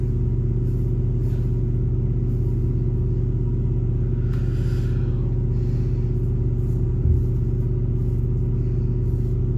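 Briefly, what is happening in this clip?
Short strokes of a Muhle R41 double-edge safety razor scraping through lathered stubble, faint under a steady low mechanical hum that is the loudest sound throughout.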